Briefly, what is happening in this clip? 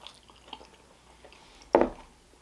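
A person chewing mouthfuls of pizza close to the microphone: soft wet smacks and clicks scattered throughout.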